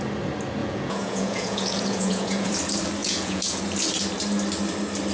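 Handheld shower head spraying water onto a wet cat's fur, a steady hiss over a low hum that turns louder and splashier about half a second in.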